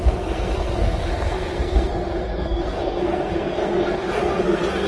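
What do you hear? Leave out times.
Scale RC rock crawler's brushed 540 electric motor and gearbox whining steadily as it creeps over dirt, with tyres scraping the ground.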